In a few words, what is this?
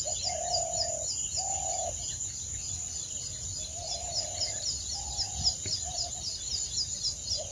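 birds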